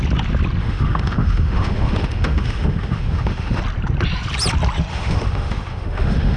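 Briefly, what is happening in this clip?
Wind buffeting the microphone over water slapping and splashing against a pedal-drive kayak's hull on choppy sea, a steady rumble with scattered small splashes.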